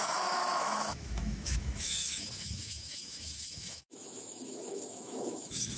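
A cloth buffing wheel spins against a wooden chisel handle. After a sudden break about four seconds in, the spring-steel chisel is rubbed back and forth on abrasive paper with a rasping scrape.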